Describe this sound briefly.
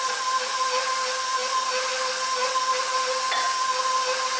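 Electric stand mixer running with a steady motor hum and a constant whine, its flat beater creaming butter and sugar.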